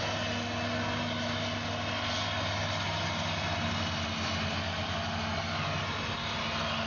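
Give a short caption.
Claas Jaguar self-propelled forage harvester running under load while chopping grass and blowing it into a trailer, together with the engine of the tractor pulling the trailer alongside: a loud, steady drone with a constant low hum.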